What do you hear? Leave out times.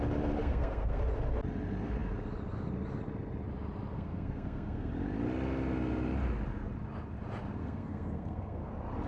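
Triumph Tiger Explorer 1200's three-cylinder engine under way, with steady wind and road noise.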